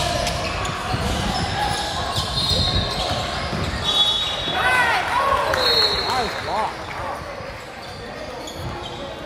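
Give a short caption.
Live basketball play in a reverberant gym.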